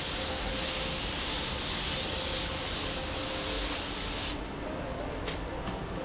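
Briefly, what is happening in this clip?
Iwata WS-400 Series 2 spray gun hissing steadily as it sprays silver metallic base coat.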